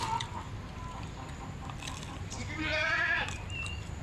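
A single wavering animal call about three seconds in, over a steady low hum.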